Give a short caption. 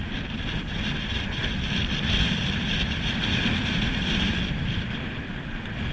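Steady wind blowing across the microphone, with choppy sea washing against a concrete harbour wall.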